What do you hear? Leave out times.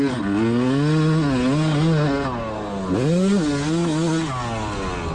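Yamaha YZ250 two-stroke dirt-bike engine being ridden hard.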